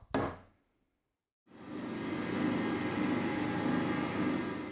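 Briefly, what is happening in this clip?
A hacksaw cutting a brass plate with quick, even strokes.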